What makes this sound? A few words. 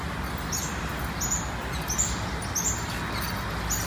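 bird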